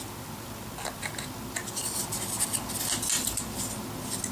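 Thin wooden box pieces with finger joints clicking and scraping against each other as they are handled and fitted together by hand. There are scattered light clicks and a cluster of sharper, louder clicks about three seconds in.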